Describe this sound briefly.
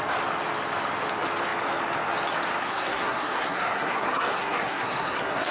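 A litter of Vizsla puppies eating mush from a shared pan, a steady wet lapping and smacking with small clicks.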